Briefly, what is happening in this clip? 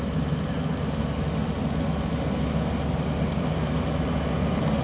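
Kubota DC95 crawler combine harvester's diesel engine running steadily as the machine travels on its tracks, growing gradually louder as it comes closer.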